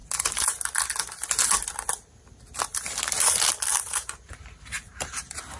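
Clear cellophane sleeve crinkling and rustling as a paper notepad is pulled out of it and the sleeve is handled, in two bursts. A few light paper and plastic ticks follow near the end.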